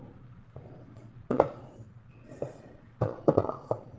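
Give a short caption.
A hand mixing and kneading a minced-meat and flour dimsum filling in a metal pot, with sharp taps and knocks as the hand and pot bump.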